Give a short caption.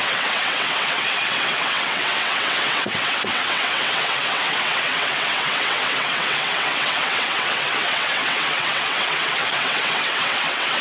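Steady rain-like rushing noise, even throughout.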